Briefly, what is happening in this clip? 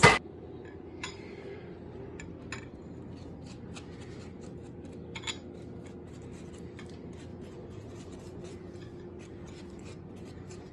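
Silicone pastry brush dabbing and stroking egg wash onto shaped sweet-bread dough on a parchment-lined baking tray: faint scattered clicks and rustles of the brush on dough and paper.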